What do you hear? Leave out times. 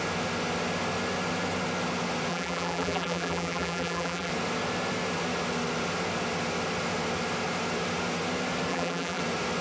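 JJRC H29G quadcopter's four motors and propellers running, heard through the drone's own onboard camera microphone: a loud, steady whine of several held tones over a dense hiss.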